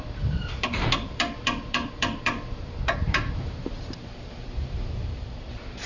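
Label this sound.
aerosol spray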